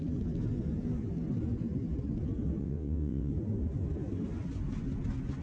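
Yamaha Sniper 150's single-cylinder four-stroke engine running flat out in fifth gear at about 110 km/h, buried in a loud, steady low rush of wind on the handlebar camera's microphone.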